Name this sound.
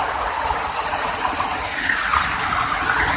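waterfall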